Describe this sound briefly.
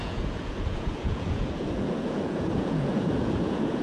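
Swollen, fast river current rushing steadily past the bank, with some wind rumbling on the microphone.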